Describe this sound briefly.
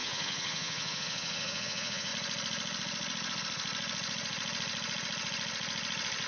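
Small single-cylinder engine of a home-built go-kart idling steadily, its rapid even firing pulses holding at one speed with no revving.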